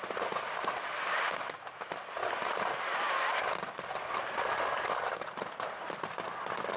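Fireworks display: aerial shells bursting with many sharp bangs at irregular intervals over a continuous crackling.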